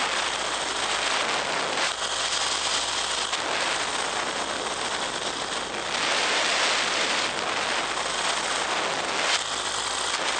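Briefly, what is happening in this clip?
Heavy wind rushing and buffeting over the microphone of a camera in flight, a loud steady roar that swells and eases.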